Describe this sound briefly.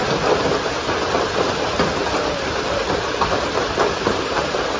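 Steady rain falling on a lake's surface and on the willows and grass around it: an even hiss of countless drops with fine close ticks, unchanging throughout.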